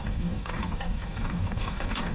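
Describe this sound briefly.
Campfire burning with a steady low rumble and scattered pops and crackles.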